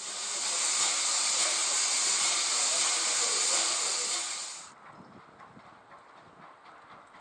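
Er-series steam locomotive letting off steam: a loud hiss for about five seconds that cuts off abruptly, leaving a quieter background with scattered knocks.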